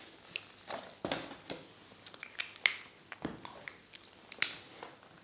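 A thick textbook being handled and set down, with a run of irregular taps, clicks and paper rustles.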